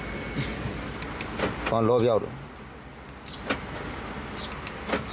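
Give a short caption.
A series of sharp clicks in a car cabin as the buttons of a duplicated Chevrolet flip-key remote are pressed to test it, over a steady low hum, with a few short bursts of a person's voice.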